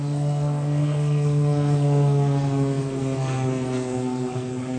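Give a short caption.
Propeller aircraft engine droning steadily, its pitch slowly rising and falling as the plane flies past and turns.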